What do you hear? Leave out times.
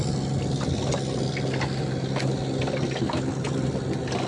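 Engine of a small wooden river boat running at a steady speed, with a low, even drone and water washing along the hull. A few light clicks and knocks come through at odd moments.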